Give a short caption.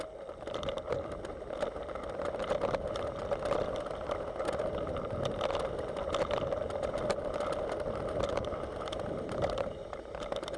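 Mountain bike riding fast down a dirt trail, heard through a handlebar-mounted camera: a steady rush of tyres on dirt and wind, with constant rattling and small knocks from the bumps.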